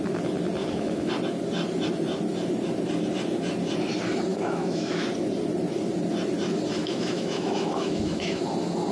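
Wooden graphite pencil sketching on paper, many short, irregular scratching strokes, over a steady low hum.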